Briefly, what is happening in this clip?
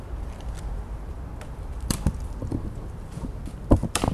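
Bare, dry persimmon branches and twigs snapping and knocking as they are pushed and bent by a gloved hand: about a dozen sharp cracks at irregular intervals.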